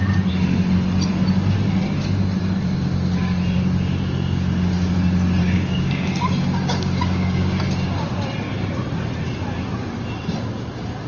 Cl., El Rosal, Cundinamarca, Colombia - Park Barrio Bolonia
In this environment you can hear a park located in a middle-class neighborhood of the western savannah of Bogotá, in the municipality of El Rosal, we hear in this location people coughing, cars speeding, whistles, swings, screams, people talking, a person jogging, dogs barking, car alarms, snapping hands, laughter, children.
Región Andina, Colombia, 3 May